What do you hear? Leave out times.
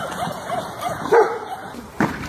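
Small animals calling as they chase each other.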